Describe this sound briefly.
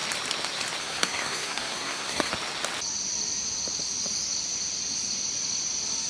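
Forest insects keeping up a steady high-pitched shrill.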